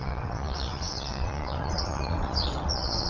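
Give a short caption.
Garden birds singing and chirping over a steady low outdoor rush.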